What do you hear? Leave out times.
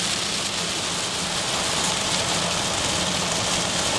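Heavy rain falling on a moving car's roof and windshield, heard from inside the cabin, with a steady low hum of engine and tyres underneath.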